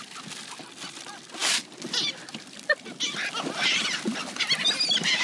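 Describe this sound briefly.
A flock of gulls in a feeding frenzy, calling harshly in bursts.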